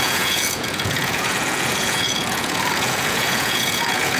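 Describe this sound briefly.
Steel knife blade being ground against a running sanding belt on a belt grinder, a harsh continuous grinding with a steady high whine, broken a few times by brief drops where the blade comes off the belt between passes. The passes thin the blade gradually toward the tip to give it a distal taper.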